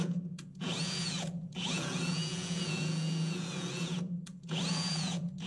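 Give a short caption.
Kobalt 24V cordless drill with a spade bit boring through a wooden truck-bed floorboard, the motor whining and its pitch dipping and rising as the bit bites.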